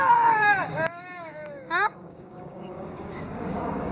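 A child's high-pitched wordless voice, a drawn-out squeal that wavers and falls in pitch, then a short sharp rising squeak about two seconds in.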